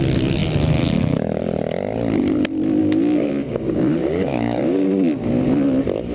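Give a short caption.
Motocross bike engine heard up close from a camera on the bike, revving hard and falling back again and again with throttle and gear changes.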